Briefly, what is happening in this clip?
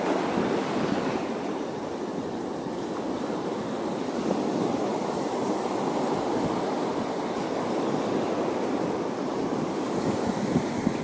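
Steady rushing of wind and water, with wind buffeting the microphone.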